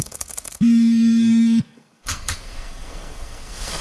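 Smartphone buzzing on vibrate for an incoming call: a steady buzz with a short rattle before it ends just after the start, and a second buzz lasts about a second. Then it stops, and faint room noise follows with a couple of light clicks.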